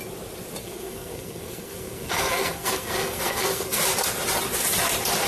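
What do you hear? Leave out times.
Yeast-dough donut rings frying in hot oil in a pan.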